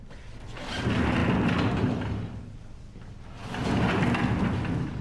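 Wooden-framed glass sliding door rolling along its track twice, each run lasting about a second and a half.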